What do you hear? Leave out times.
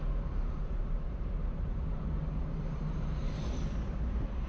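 Mitsubishi Lancer Box (A172) heard from inside the cabin while driving: a steady low engine and road rumble, with the hiss of other traffic swelling and fading several times.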